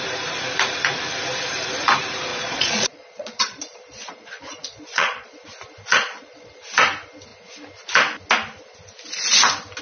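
Kitchen knife cutting on a wooden chopping board: first chopping cooked goat meat over a steady hiss, then, after an abrupt change about three seconds in, slicing button mushrooms with a sharp knock of the blade on the board roughly once a second.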